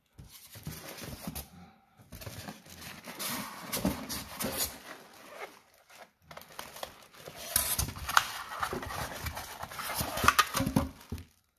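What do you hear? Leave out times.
Clear plastic wrapping crinkling and rustling in irregular bursts with short pauses as the bread maker is unpacked from its cardboard box and polystyrene inserts, with a few short knocks.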